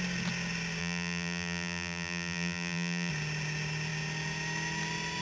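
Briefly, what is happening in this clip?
Suzuki GSX-R750 sportbike's inline-four engine running under the rider at a steady pitch.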